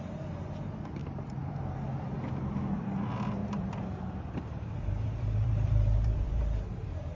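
Electric scooter rolling slowly over pavement: a low, steady hum with faint steady tones. A louder low rumble rises a little past the middle and lasts a couple of seconds.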